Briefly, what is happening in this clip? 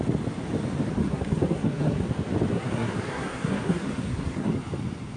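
Wind buffeting the microphone, a loud, gusting rumble, with ocean surf noise underneath.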